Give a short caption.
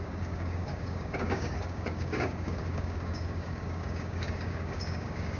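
Steady low engine drone and road rumble heard from inside the cab of a large vehicle driving on a dirt road, with small rattles from the body and loose items.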